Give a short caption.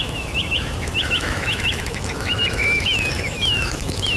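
A small songbird chirping repeatedly in a run of short, high, quickly repeated notes.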